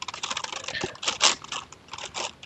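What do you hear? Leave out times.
Gigaminx puzzle's plastic layers being twisted by hand.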